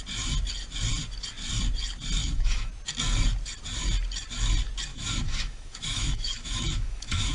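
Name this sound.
chainsaw file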